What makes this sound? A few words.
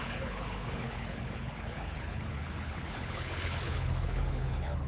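vehicle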